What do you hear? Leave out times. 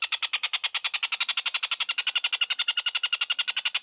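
Javan kingfisher (tengkek buto) giving its long, rapid, rattling call (ngekek) without a break.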